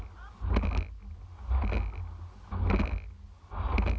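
Rowing eight under way, heard from the rigger: a rhythmic rush of water with clunks from the oar in its oarlock, about once a second over a low rumble on the microphone.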